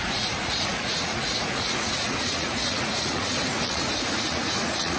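Insects chirping in an even pulse, about three a second, high-pitched, over the steady rush of a small rocky stream.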